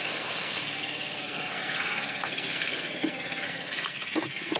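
Portable generator engine running steadily, with a few short clunks and knocks as the plastic shop vac and its hose are handled.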